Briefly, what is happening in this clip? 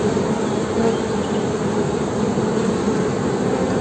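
Honeybees buzzing around an opened hive whose frames are being lifted out, a steady, even hum.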